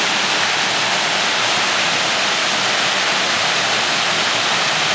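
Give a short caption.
Waterfall pouring steadily over a rock ledge into a plunge pool, an even rushing hiss of falling water.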